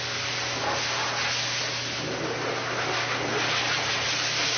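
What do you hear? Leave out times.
Dog-grooming blower dryer running: a steady rush of air from the hose nozzle over a constant low motor hum. The air noise swells and dips a little as the nozzle moves through the dog's coat.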